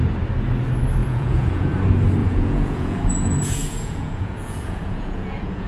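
Road traffic noise: a steady low rumble of vehicles, with two short hisses about three and a half and four and a half seconds in.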